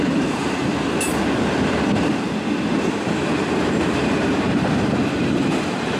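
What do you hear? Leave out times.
Train horn sounding for a grade crossing in several blasts.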